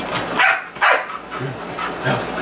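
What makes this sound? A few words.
dog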